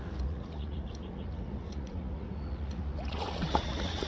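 Brief splashing of water about three seconds in, sharpest near the end, over a steady low rumble.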